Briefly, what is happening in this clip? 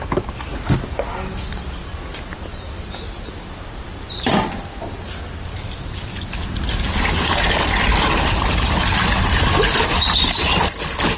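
A few light clicks and taps as bell peppers are cored by hand.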